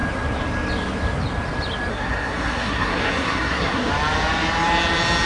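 Airbus A319 jet engines on short final for landing: a steady whine over a low rumble. About three and a half seconds in, several whining tones bend in pitch and the sound grows a little louder as the airliner nears the runway.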